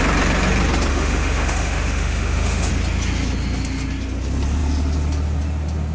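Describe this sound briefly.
Farmtrac diesel tractor engine running steadily as it hauls a trolley loaded with sugarcane past and away.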